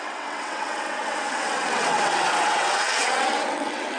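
Turbine-powered scale model BO-105 helicopter in flight: steady turbine and rotor noise that grows louder to a peak about two and a half seconds in as it passes, then eases off.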